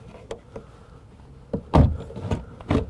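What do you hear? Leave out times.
Plastic retaining clips of a car door panel popping loose one after another as the panel is pulled off the door: a string of about five sharp snaps.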